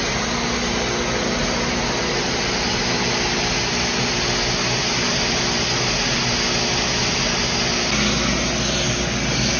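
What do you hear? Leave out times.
Car wash machinery running.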